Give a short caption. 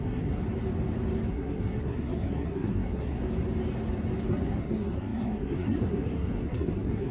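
A steady mechanical hum with two constant tones, like a fan or appliance running.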